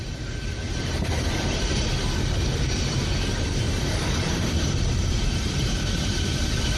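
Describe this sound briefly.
Steady low road rumble inside a moving car's cabin.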